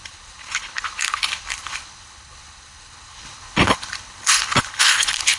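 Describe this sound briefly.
Hands handling the imitation-leather wallet case of a small precision screwdriver set, rustling and scraping as it is opened and unfolded.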